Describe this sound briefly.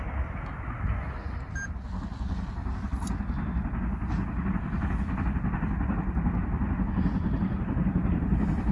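GWR steam locomotive hauling a train up a gradient, its exhaust and running noise a steady low rumble that grows louder as it approaches.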